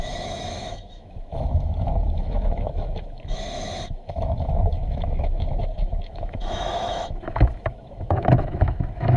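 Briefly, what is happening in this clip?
Underwater breathing through a double-hose scuba regulator.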